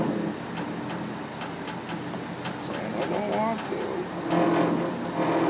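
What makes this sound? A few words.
hydraulic pump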